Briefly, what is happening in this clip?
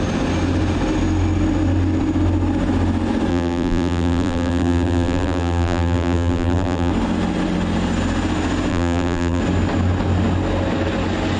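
Two coupled Class 185 diesel multiple units running their engines, with a steady low drone and a high thin whine.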